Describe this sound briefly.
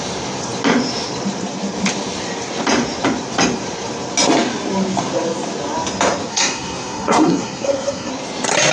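Metal kitchen utensils and steel pots clinking and knocking: scattered single taps.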